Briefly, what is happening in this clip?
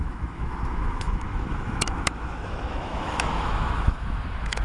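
Wind buffeting the microphone of a handheld camera on a moving bicycle, with sharp clicks and rattles from the bike and camera handling.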